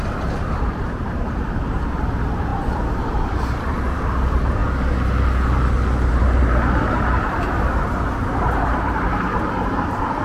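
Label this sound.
road traffic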